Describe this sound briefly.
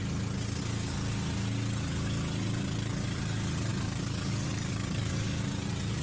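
Small wooden boat's engine running steadily under way, with the rush of water and spray off the hull as it crosses rough sea.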